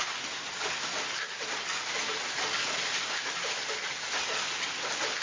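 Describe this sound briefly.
Many small plastic Lego balls clattering continuously as a motorised Lego machine lifts, drops and rolls them along, a dense rattle of countless tiny clicks.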